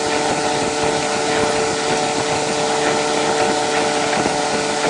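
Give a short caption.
A steady mechanical hum at a few fixed pitches, with a few faint light clicks.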